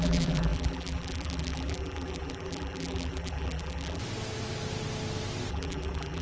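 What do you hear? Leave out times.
Steady hiss with a low electrical hum from a blank stretch of old videotape.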